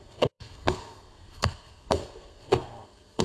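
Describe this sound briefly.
Two stone axes chopping into the trunk of a standing white pine, blows alternating from either side.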